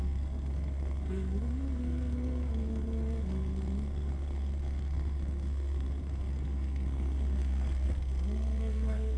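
Steady low rumble of a car's engine and road noise heard inside the cabin as it drives slowly. Over it, a person hums a tune in a few short phrases, near the start, from about one to four seconds in, and again near the end.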